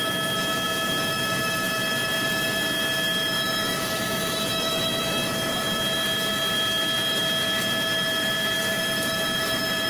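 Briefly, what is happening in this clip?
Helicopter in flight, heard from inside the cabin: a steady low drone of engine and rotor, with a steady whine over it that does not change.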